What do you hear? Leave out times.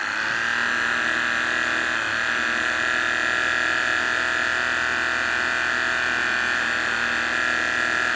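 Small DC motor spinning at thousands of revolutions per minute with a paper strip glued to its shaft gear.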